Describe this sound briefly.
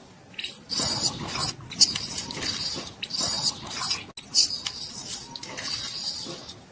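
Baby macaque screaming, a run of high cries broken by short pauses.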